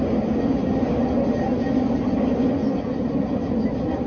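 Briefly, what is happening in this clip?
Fukuoka City Subway 3000A series linear-motor metro car running through a tunnel, heard inside the car: a steady, loud rumble of wheels on rail and tunnel roar.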